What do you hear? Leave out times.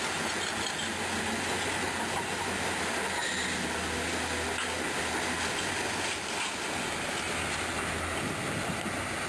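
Nordberg mobile crusher and a Kobelco SK210 excavator working demolition rubble: a steady, loud diesel machinery din with stone clattering through the crusher.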